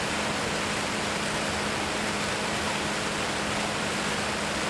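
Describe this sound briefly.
Steady rush of airflow over the camera during flight, an even noise that doesn't change, with a constant low hum underneath.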